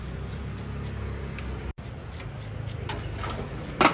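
Steady rumble of road traffic, with a few sharp knocks near the end, the loudest two close together.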